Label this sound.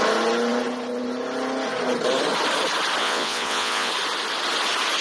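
car exhaust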